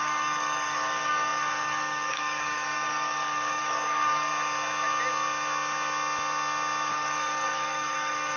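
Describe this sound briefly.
Outrigger boat's engine running steadily underway, a constant drone with no change in pitch.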